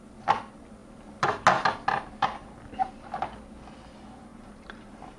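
Light clicks and taps of a rubber wiper blade refill and its thin metal spring strips being handled and slotted together on a metal worktop, with a quick cluster of them about one to two seconds in and a few scattered ones after.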